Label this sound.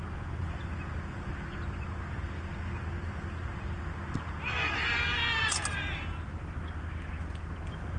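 human voice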